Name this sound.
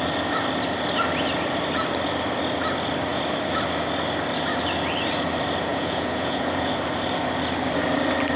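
insects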